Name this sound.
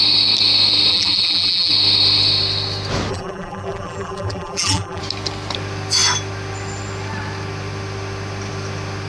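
gas torch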